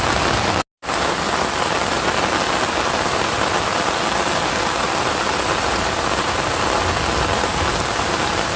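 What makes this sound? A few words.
rain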